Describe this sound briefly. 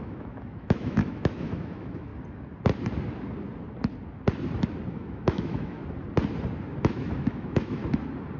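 Fireworks going off in a continuous barrage.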